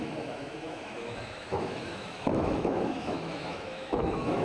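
Electric radio-controlled Mini cars running on a carpet track: a steady mix of motor and tyre noise, with three sudden louder swells, about two seconds in, half a second later, and again near the end.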